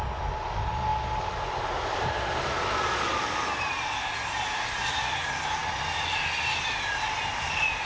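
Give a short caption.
Deutsche Bahn ICE 1 high-speed train passing at speed: a rushing noise of wheels and air builds as it comes by. Several whining tones in it slide down in pitch as the train goes past.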